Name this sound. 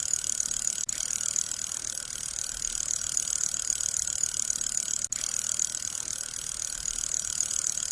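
fidget spinner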